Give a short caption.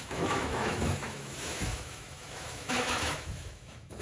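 Rustling and handling noise.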